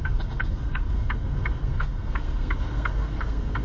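Turn signal ticking about three times a second inside the cab of a 2021 Freightliner Cascadia, over the steady low rumble of the truck's diesel engine as it turns in at low speed.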